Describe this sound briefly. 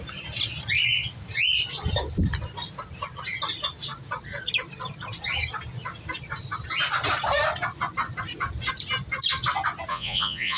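A flock of budgerigars and zebra finches chirping and chattering together, a dense run of short calls and fast warbling.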